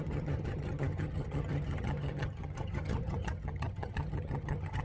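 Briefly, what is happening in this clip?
Boat engine running steadily with a fast, even pulsing beat.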